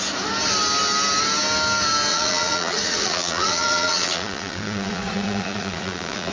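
Electric drive motor and gearbox of a Tamiya Scania R620 radio-controlled truck whirring, a steady hum that grows louder about five seconds in.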